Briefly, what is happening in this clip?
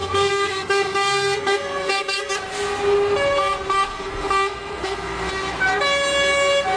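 Truck air horns sounding almost without a break: a low note held steady, with higher notes stepping on and off over it like a tune.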